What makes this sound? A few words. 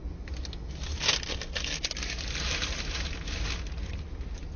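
snack wrapper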